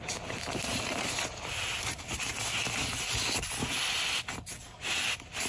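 Nylon drawstring storage bag rustling and crinkling as a hand handles it, with a few light clicks mixed in. It starts about half a second in and comes in uneven spurts.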